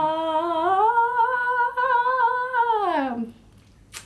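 A young woman's voice holding one long sung note, stepping up in pitch about a second in and wavering slightly, then sliding down and stopping about three and a half seconds in.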